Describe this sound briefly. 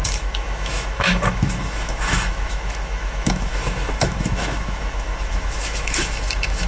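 Scattered clicks, taps and light clatter of small plastic and metal parts being handled and taken apart with a screwdriver: a joystick switch's plastic housing and its metal front plate. A few sharper knocks stand out.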